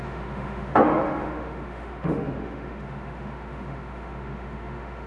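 Two dumbbells set down one after the other on a metal dumbbell rack: two sharp clanks about a second and a half apart, the first louder, each ringing out briefly.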